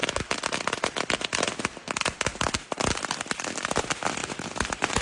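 A long string of firecrackers going off in a rapid, continuous chain of sharp cracks.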